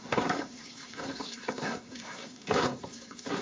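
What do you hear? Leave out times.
A large can of baked beans being opened by hand: irregular clicks and metal knocks as the opener works around the rim.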